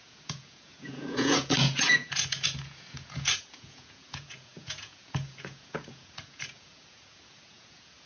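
Paper trimmer cutting card: the blade carriage slides along its rail through the card with a scraping sound and a sharp click about one and a half seconds in, followed by lighter clicks and taps as the card is shifted and the trimmer is worked again.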